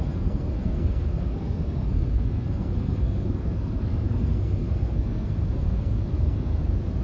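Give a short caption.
Steady road and engine noise inside a moving vehicle's cabin.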